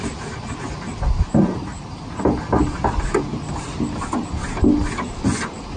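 Irregular soft crinkles and taps as a vinyl sticker is peeled from its backing and pressed down by hand onto a van's rear door, in scattered bursts starting about a second in.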